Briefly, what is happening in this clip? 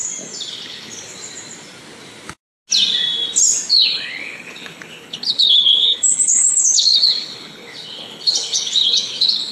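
Songbirds singing and chirping in the surrounding trees: repeated bursts of quick, high, sliding notes and trills, one after another, with short pauses between phrases.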